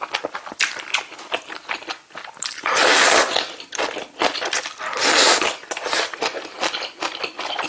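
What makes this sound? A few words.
eating noodles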